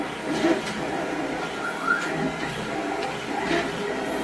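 Paper backing being peeled off adhesive tape and handled: rustling and crackling, with a few sharper crackles and a brief rising squeak about two seconds in.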